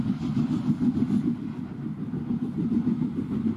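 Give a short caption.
Steam train running away from the listener.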